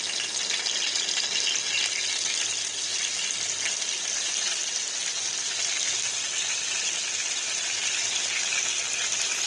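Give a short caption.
Eggplant slices frying in hot oil in a kadai, a steady sizzling hiss that fills out as more pieces go into the pan.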